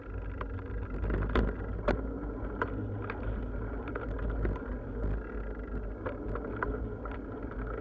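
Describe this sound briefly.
Riding noise from a moving bicycle.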